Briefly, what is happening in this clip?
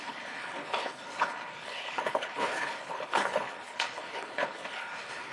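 Hands kneading sticky bread dough in a plastic bowl while extra flour is worked in, giving soft rubbing and pressing sounds.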